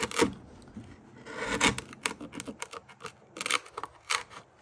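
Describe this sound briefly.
Hand gouge paring wood from a fiddle plate.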